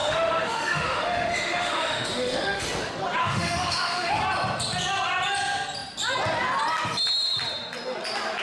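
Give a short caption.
Basketball game sounds in a gym: the ball bouncing on the hardwood court with many short knocks, amid indistinct voices of players and spectators, all echoing in the large hall.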